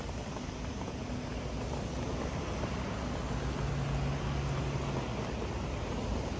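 Traffic on a rain-soaked city street in heavy rain, a steady wash of noise. About three and a half seconds in, a double-decker bus engine hums for a second or two.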